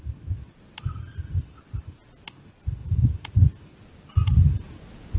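Computer mouse clicks, about one a second, as marks are drawn on a whiteboard on screen, with soft low thumps of handling between them.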